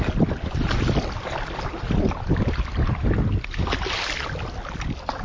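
Kayak paddle strokes splashing and dripping in the sea, under wind buffeting the microphone. A louder splash comes about three and a half seconds in.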